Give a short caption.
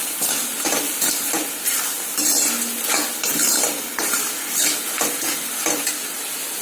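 Steel spoon stirring and scraping spiced onion, coconut and peanuts in hot oil in a hammered metal kadhai, with irregular clicks of the spoon against the pan over a steady sizzle. The masala is being fried so the chilli powder and other spices are cooked, not left raw.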